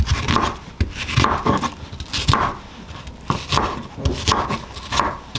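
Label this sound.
pepper grinder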